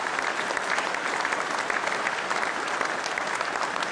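Audience applauding: dense clapping from many hands.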